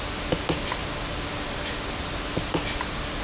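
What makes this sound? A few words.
computer mouse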